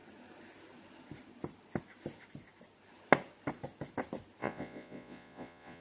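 A toy dog figure knocked and tapped against the pages of a picture book: a run of irregular knocks that starts about a second in. The loudest knock comes about halfway through.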